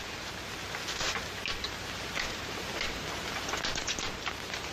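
Scattered light clicks, taps and drips of wet photographic prints being handled: lifted from a darkroom tray and pinned to a drying line. The clicks come about eight or nine times at uneven intervals, a few in quick succession near the middle.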